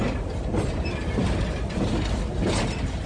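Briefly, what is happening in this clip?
Passenger train cars rolling on the rails, heard from on board.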